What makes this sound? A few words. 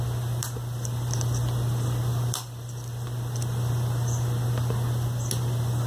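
plastic connector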